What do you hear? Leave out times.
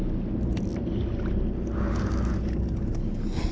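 Low, steady rumble of a fishing boat's engine running, with a few short clicks and knocks over it.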